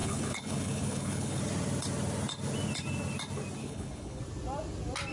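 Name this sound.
metal clinks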